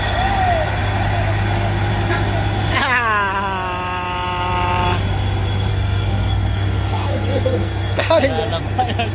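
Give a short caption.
Heavy diesel truck engine pulling steadily up a steep grade, a constant low drone.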